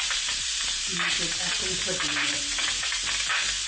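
Russell Hobbs electric pressure cooker's pressure valve venting steam in a loud, steady hiss with a rough, spluttering edge: the manual pressure release at the end of cooking.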